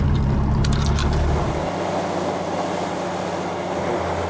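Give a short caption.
Low steady rumble of a boat engine with a few sharp clicks.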